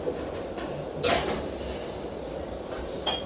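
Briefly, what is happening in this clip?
Cake pans being put into an oven: a few separate knocks and clanks of pans and oven parts.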